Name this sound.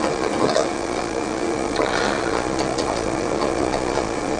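trim pot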